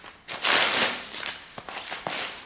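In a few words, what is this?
paper tearing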